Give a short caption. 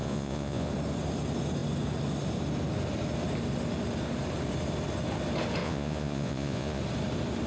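SANY small crawler excavator's diesel engine running steadily under load as the machine digs and swings, with short sharp metallic knocks and squeaks from the boom, bucket and tracks several times.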